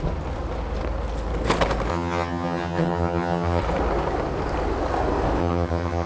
Berlin: Vermessungspunkt Friedelstraße / Maybachufer - Klangvermessung Kreuzkölln ::: 10.08.2011 ::: 10:47
Berlin, Germany, 10 August, 10:47